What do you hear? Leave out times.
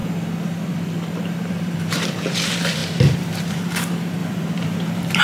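Close-up eating sounds: scattered wet mouth clicks and chewing in small clusters.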